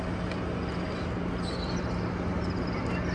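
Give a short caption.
Steady background murmur of a large crowd of worshippers, with faint scattered voices over a constant low hum.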